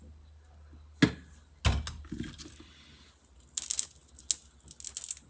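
Raw prawns being handled in a stainless steel sink: scattered crackles and clicks of the shells, with a knock and dull thump about two seconds in and a quick run of crackly clicks in the second half.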